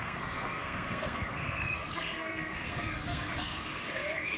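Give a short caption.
Southern Class 377 electric multiple unit running away down the line, its noise fading steadily.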